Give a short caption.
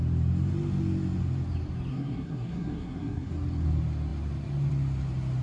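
McLaren supercar's twin-turbo V8 running at idle and low speed, a deep steady rumble with a few light blips of the throttle.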